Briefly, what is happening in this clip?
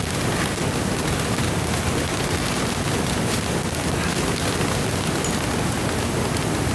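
Firework fountains hissing and crackling steadily as they spray sparks.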